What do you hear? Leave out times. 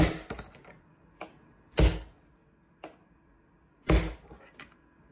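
Machete blade chopping down on a plastic toy pistol.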